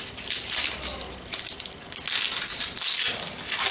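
Crinkling and tearing of a firecracker pack's wrapping as it is opened by hand. The noise comes in irregular scrapes and rips, loudest from a little after two seconds to about three seconds in.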